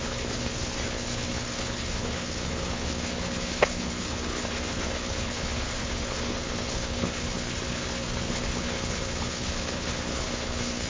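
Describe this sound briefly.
Steady hiss with a low mains hum made of several steady tones: the background noise of a VHS tape transfer over a stretch with no sound recorded.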